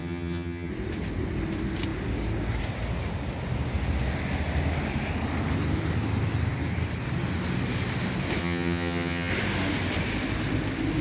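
Road traffic on a wet street: a steady low rumble of vehicles, with tyre hiss swelling and fading through the middle.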